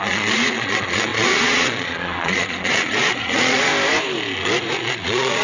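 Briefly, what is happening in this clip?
A mud truck's engine revving hard over and over, its pitch swooping up and down in quick arcs.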